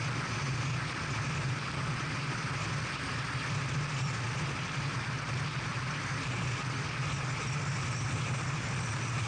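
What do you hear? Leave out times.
BMW F700GS motorcycle's parallel-twin engine running steadily under way, mixed with wind and road noise, heard through a helmet-mounted camera.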